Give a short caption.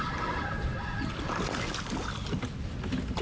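Spinning reel being cranked with a light whine as a fish is reeled to the kayak.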